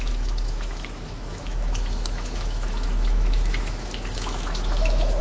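Water dripping over a low, steady rumble, with a faint held tone coming in near the end.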